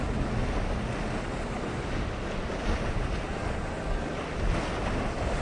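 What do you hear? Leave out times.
Ocean surf washing and breaking over choppy inlet water, with wind buffeting the microphone in a steady low rumble.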